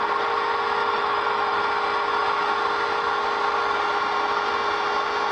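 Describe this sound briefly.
Trim router on an MPCNC Primo CNC machine running steadily, its 1/8-inch single-flute end mill cutting plywood at a slow feed of 4 mm depth per pass. The motor gives a steady whine that does not change.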